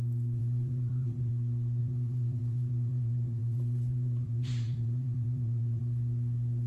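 Steady low electrical hum with a couple of fainter overtones, unchanging throughout; a short soft hiss about four and a half seconds in.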